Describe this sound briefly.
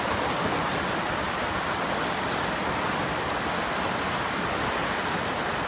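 River in flood, running about 16 feet high at some 3,600 cfs and rushing over rapids: a steady, unbroken rush of churning water.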